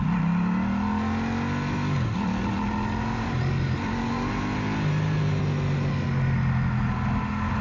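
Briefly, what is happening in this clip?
Yamaha Super Ténéré's parallel-twin engine running under way on the road.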